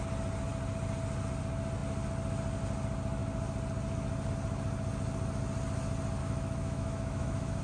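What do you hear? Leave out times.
Small wooden river boat's engine running steadily under way.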